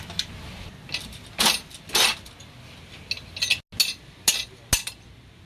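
A steel ring spanner clinking and clanking against the metal body of a diesel fuel feed pump held in a vise: a string of sharp metallic clinks, the loudest about one and a half seconds in.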